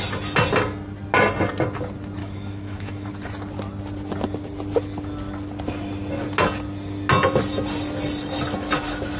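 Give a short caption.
Steel-wool scrubber pad held in pliers rubbing and scraping around the inside of a hot copper pan, wiping tin and flux over the lining during retinning, with occasional clinks of the pan and short pauses in the stroking.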